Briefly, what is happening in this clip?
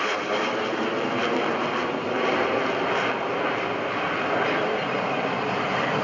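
Jet engine noise from US Navy Blue Angels F/A-18 Hornets flying past, loud and steady.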